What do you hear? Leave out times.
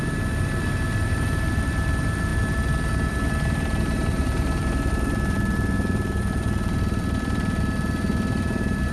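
Helicopter in flight heard from inside its cabin: a steady, loud low rumble from the engine and rotor, with a constant high whine on top.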